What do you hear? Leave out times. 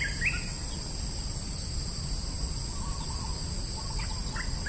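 Bar-winged prinia calls.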